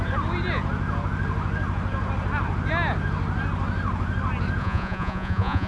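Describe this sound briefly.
A faint emergency vehicle siren sounds over a steady low hum. It gives about four slow wails, each rising and falling.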